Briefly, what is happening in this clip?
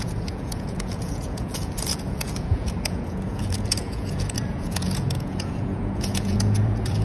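Scattered small clicks and scrapes of hands handling plastic parts on a silicone work mat, including a plastic tub of phone-screen test adapters.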